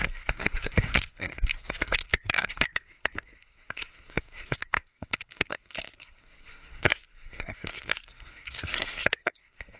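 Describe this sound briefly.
Rapid, irregular clinking and knocking from the gear on a running dog's collar, where a GoPro is strapped, jolted with each stride.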